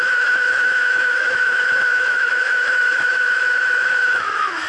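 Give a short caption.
Radio-controlled model speedboat's motor running at a steady high-pitched whine, heard from on board.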